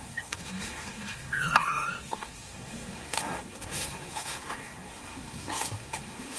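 A newborn puppy gives one short, wavering whimper about one and a half seconds in, with soft scattered clicks and rustles around it.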